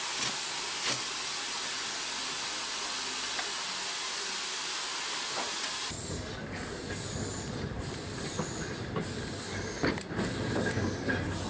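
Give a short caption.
Steady hiss at the standing LSWR B4 dock tank steam engine.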